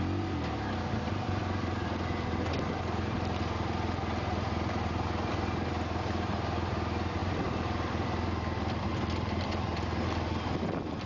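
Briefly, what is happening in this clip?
An off-road vehicle's engine running steadily as it drives along a rough dirt trail, with a few short knocks and rattles.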